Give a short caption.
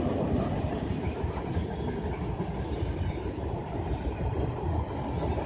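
Freight train cars rolling past: a steady rumble of steel wheels on the rails with clickety-clack over the rail joints, swelling and easing a little as the cars go by.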